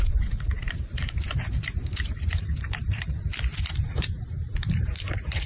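A piglet moving about in long grass: irregular crisp crunching and crackling clicks, several a second, over a low rumble.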